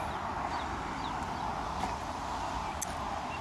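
Steady outdoor background noise with faint chirps, and one sharp click about two and a half seconds in.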